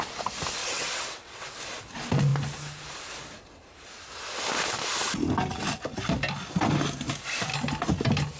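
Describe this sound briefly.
Sheet-steel panels of a small wood stove and its stand clanking and knocking as they are fitted together and the stove is set on the stand, in irregular metallic clinks and thuds, a few ringing briefly.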